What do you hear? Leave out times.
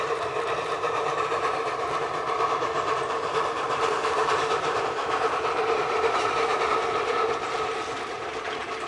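Narrow-gauge (760 mm) steam locomotive hauling a short train, its exhaust and the wagons' wheels clattering over the rails in a continuous rumble.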